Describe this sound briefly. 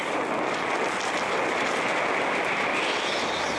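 Skis scraping and carving on hard-packed snow in turns.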